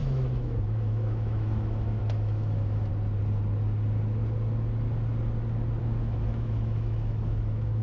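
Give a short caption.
Mitsubishi Lancer Evolution IX's turbocharged four-cylinder engine heard from inside the cabin, running hard through a cone course.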